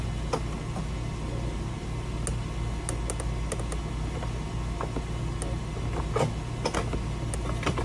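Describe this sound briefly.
Irregular light clicks and taps from a self-propelled lawn mower's drive linkage as its drive cable is pulled from the handle, over a steady low hum. The engine is not running.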